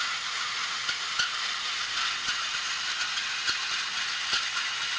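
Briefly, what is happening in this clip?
Homemade belt-driven horizontal metal-cutting bandsaw running.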